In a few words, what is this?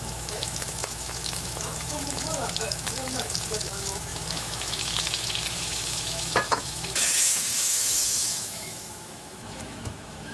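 frying food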